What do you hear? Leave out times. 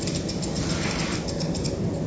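Dog-grooming thinning shears snipping rapidly through a dog's coat in two quick runs, after a single sharp click; a steady low hum lies underneath.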